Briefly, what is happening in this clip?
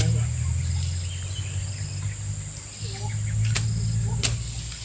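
Outdoor ambience: a steady high insect drone over a low rumble, with faint distant voices and a few sharp clicks.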